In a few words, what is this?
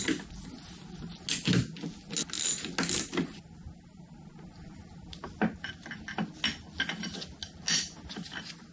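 ratchet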